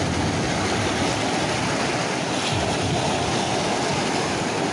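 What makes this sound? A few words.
wind and surf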